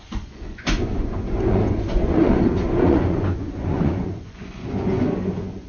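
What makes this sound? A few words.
scooter board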